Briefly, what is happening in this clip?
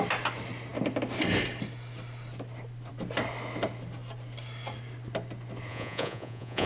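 Scattered light clicks and knocks of a car door's window glass and power window regulator brackets as the glass studs are pushed into the regulator slots. A steady low hum runs underneath.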